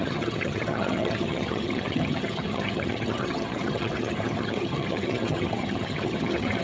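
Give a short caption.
Chicken curry gravy simmering in a pan, a steady bubbling sizzle.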